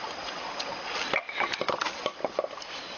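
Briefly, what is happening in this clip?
Steady rush of a shallow rocky stream.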